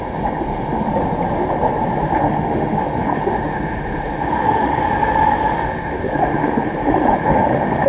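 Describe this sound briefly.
Underwater noise picked up by a camera in its housing.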